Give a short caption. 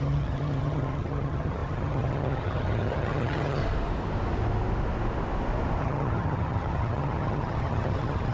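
Steady road noise from a car driving through city traffic.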